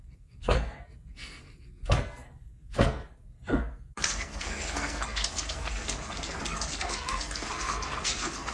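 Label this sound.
puppies eating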